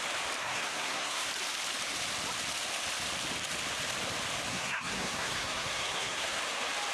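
Steady rushing noise of wind and small waves washing onto a sandy shore, with a single sharp click about four and a half seconds in.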